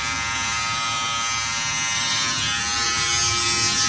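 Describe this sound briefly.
Nova electric trimmer buzzing steadily as it cuts beard and hair.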